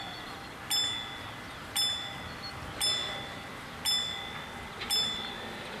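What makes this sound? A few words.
level crossing bell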